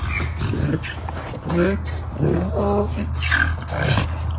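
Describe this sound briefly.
A donkey making short throaty calls several times as it plays with a ball, over a steady low hum.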